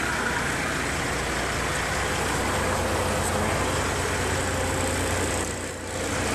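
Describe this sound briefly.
Semi-truck diesel engine idling close by: a steady low rumble.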